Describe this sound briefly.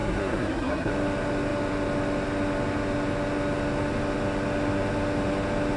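ARV Super 2 light aircraft's engine and propeller droning steadily in flight, heard from inside the cockpit, with an even, unchanging pitch.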